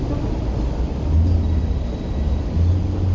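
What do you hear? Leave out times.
Street noise around Hong Kong double-decker trams: a steady rumble of trams and traffic.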